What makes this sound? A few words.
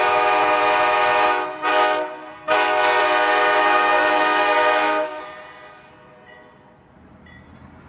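train horn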